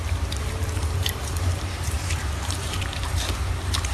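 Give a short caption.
German Shepherd chewing and mouthing a chunk of raw New York strip steak, with scattered short smacks and clicks, over a steady low hum.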